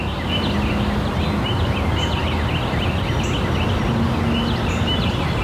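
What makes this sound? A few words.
bird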